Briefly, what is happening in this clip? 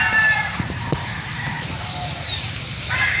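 Outdoor rural soundscape of small birds chirping rapidly and domestic fowl calling, over a low steady background, with occasional sharp clicks.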